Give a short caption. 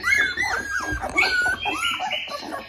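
A litter of young Australian Shepherd puppies squeaking and whimpering, many short high cries overlapping almost without pause.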